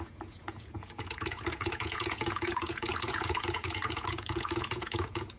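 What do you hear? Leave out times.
Egg-and-flour batter being stirred in a stainless steel bowl, the utensil clicking and scraping rapidly against the metal. A faster, denser stretch of mixing comes later on.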